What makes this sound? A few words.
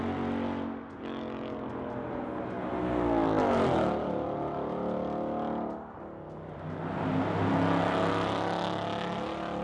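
car exhaust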